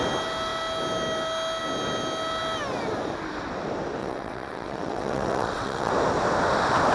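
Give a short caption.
Wind rushing over the onboard microphone of a Techone Neptune RC flying wing, with the high, steady whine of its electric ducted fan.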